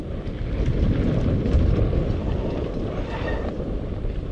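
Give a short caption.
Mountain bike descending a dirt trail: wind buffeting the bike-mounted camera's microphone over the rumble of tyres on dirt, with occasional knocks and rattles as the bike hits bumps. The noise swells and eases as the speed changes.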